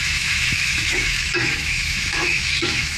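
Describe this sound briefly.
Whiteleg shrimp with onion, chili and garlic frying in a wok: a steady sizzle, broken by the scattered knocks and scrapes of a slotted spatula stirring them against the pan.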